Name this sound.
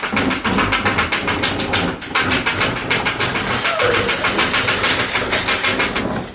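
rattle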